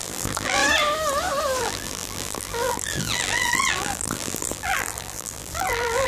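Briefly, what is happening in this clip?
Newborn miniature pinscher puppy crying in thin, wavering, mewing squeals.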